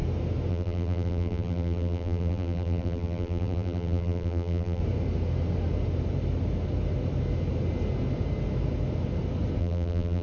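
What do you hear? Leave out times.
Cabin noise inside a Boeing 717-200 climbing after takeoff: its tail-mounted Rolls-Royce BR715 turbofans and the rushing air make a steady, loud low rumble, with a faint steady high whine above it.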